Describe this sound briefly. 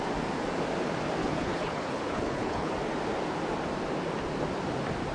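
Steady rushing of water from a stream or waterfall below a forest suspension bridge.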